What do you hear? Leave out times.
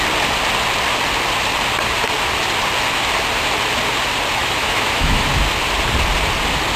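Heavy rain falling steadily, a constant hiss.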